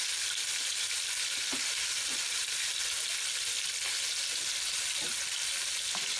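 Pork steaks searing in shallow oil in a large skillet: a steady sizzle with a few faint crackles.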